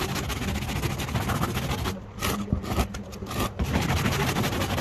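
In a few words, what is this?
scrubbing brush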